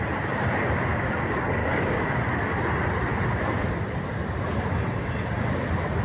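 Passenger train running across a steel truss bridge, heard from an open carriage window: a steady rush of wheel-and-rail noise, swelling briefly about a half and one and a half seconds in.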